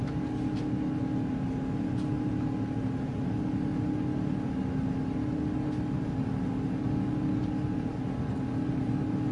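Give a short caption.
Cabin noise of an Airbus A350 climbing after takeoff, heard inside the cabin by the wing: the steady roar of its Rolls-Royce Trent XWB engines and airflow.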